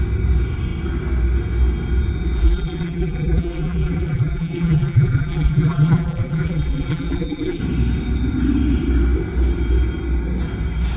program: sound constructions - Kim Cascone @ program (excerpt)
Berlin, Deutschland